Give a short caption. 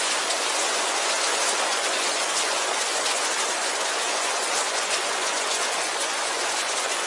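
Steady rain: an even hiss of countless drops falling, holding the same level throughout.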